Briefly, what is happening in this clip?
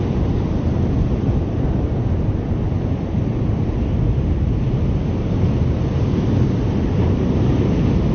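Ocean surf washing steadily over the shore rocks, with wind rumbling on the microphone.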